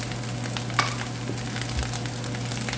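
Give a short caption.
Fried rice sizzling in a frying pan on the stove while a wooden spatula stirs it, with a few short scraping strokes against the pan, over a steady low hum.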